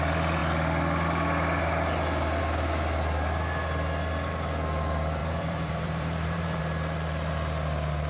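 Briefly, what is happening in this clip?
Farm tractor's diesel engine running steadily under load as it pulls a rotary tiller through wet paddy mud.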